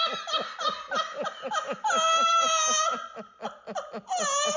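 Hearty laughter in quick rhythmic bursts, about four to five a second, with a long high-pitched squeal about two seconds in and a shorter one near the end.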